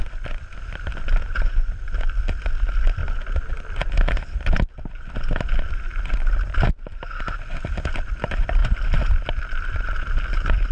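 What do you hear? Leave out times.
Mountain bike descending a dirt trail: wind buffeting the action camera's microphone and tyres rumbling over the ground, with frequent knocks and rattles from the bike as it hits bumps.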